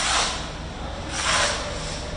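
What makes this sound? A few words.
trowel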